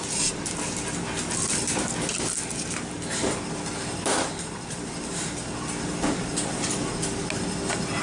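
Raw chicken wings being handled and turned in a plastic mixing bowl, giving soft irregular rustles and clicks. A single sharp knock comes about three and a half seconds in and a small click near the end, over a steady low background hum.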